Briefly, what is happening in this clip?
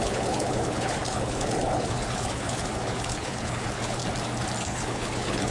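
Steady rain pattering onto wet pavement and puddles, with a steady low hum underneath.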